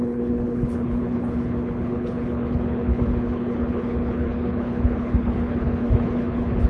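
1970s Sears box fan made by Vernco running, its motor giving off a steady set of hum tones, the uploader's "motor harmonics", over the rush of air. A sharp click right at the start, as a control on top of the cabinet is turned.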